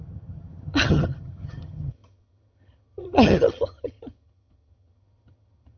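A grey cat, held up against its will for nail clipping, gives a short protesting yowl about three seconds in. Before that there is a steady low outdoor hum with one brief loud sound about half a second in, and the hum cuts off abruptly.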